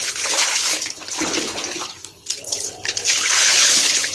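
Water poured from a plastic dipper splashing over a metal multi-cup baking mould to rinse off the soap suds. The splashing eases briefly about two seconds in, then comes back stronger.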